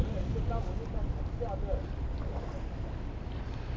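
Strong wind buffeting the microphone on an open boat deck: a steady low rumble, with faint voices underneath.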